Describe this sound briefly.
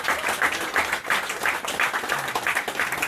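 Audience applauding after the tune ends.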